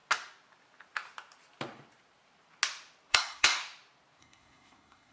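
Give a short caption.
Nokia Lumia 920's polycarbonate shell snapping shut around the phone as it is pressed together by hand: a series of about eight sharp plastic clicks.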